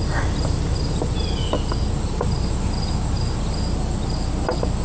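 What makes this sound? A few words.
carburetor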